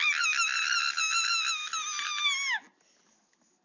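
A boy's very high-pitched, loud mock scream, held for about two and a half seconds with a slight waver, falling in pitch as it cuts off: a deliberate imitation of someone's shrill yelling.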